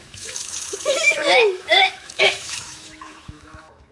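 Water running from a kitchen tap into a stainless steel sink, stopping about three seconds in.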